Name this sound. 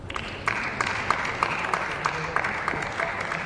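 table tennis ball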